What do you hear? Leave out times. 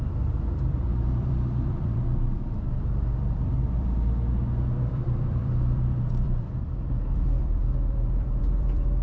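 Inside a Mercedes Actros truck cab: the turn indicator ticks rapidly and evenly.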